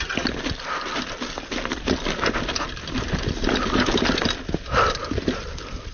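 Mountain bike rolling slowly over rocky ground strewn with stones and pine needles: tyres crunching and the bike rattling with many irregular knocks and clicks. A brief falling sound comes near the end.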